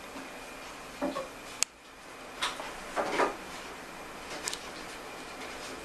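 A kitten scuffling with a soft toy on carpet: a few brief rustles and soft scrapes, with a couple of sharp clicks, one a little under two seconds in and one near five seconds.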